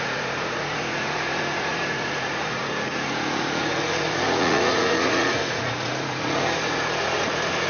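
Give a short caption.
Polaris side-by-side engine running while driving, with steady drive noise.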